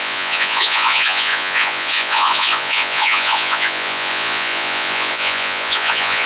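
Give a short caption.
Water splashing, trickling and dripping in a metal pot as hands wash food in it, in several stretches that change abruptly.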